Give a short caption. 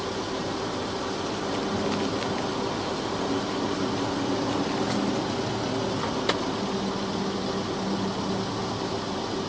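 Steady noise of an idling car and an air-conditioning fan.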